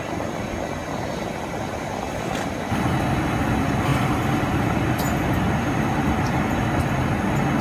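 Low, steady vehicle rumble heard from inside a stopped car, growing louder about two and a half seconds in and easing slightly near the end.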